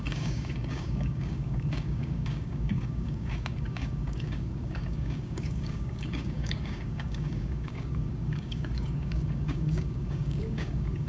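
Close-up chewing of a spoonful of acai bowl with granola: many small scattered mouth clicks and crunches, over a steady low hum.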